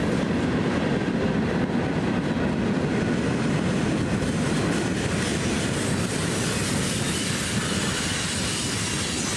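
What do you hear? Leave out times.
CSX freight train's tank cars and covered hoppers rolling past close by: steady rumble and clatter of steel wheels over the rail.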